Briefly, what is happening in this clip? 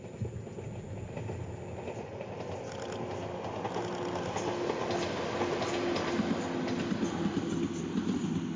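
Ohmi Railway two-car electric train, set 808F, passing, its wheels clicking over the rail joints over a steady motor hum.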